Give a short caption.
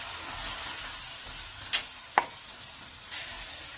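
Straw mushrooms sizzling in hot caramel sauce in a pan, stirred with a spatula.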